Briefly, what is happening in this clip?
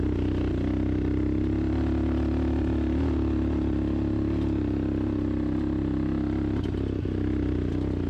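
Dirt bike engine pulling up a rough, rocky track, its pitch rising and falling several times with the throttle.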